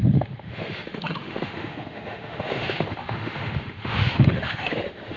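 Water sloshing and splashing around an inflatable float tube, with low gusts of wind buffeting the microphone. The loudest buffet comes right at the start.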